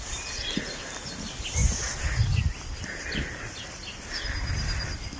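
Small birds chirping and singing in the trees: many short high chirps with a few thin whistled notes. A few low rumbles come through, loudest about two seconds in.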